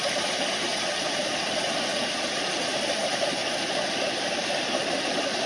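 Steady rush of a mountain stream flowing over rocks.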